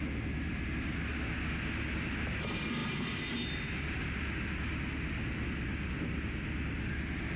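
Circular saw blades of a Wood-Mizer EA3000 edger spinning on their arbor, giving a steady machine hum and hiss. About two and a half seconds in, a brighter, higher whir lasts about a second as the blades throw sawdust while the servo drives reposition them.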